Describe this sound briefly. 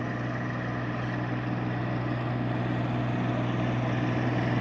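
Steady engine hum.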